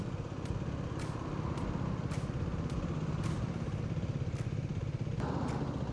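125 cc single-cylinder motorcycle engine running steadily at low revs, heard from the rider's own bike.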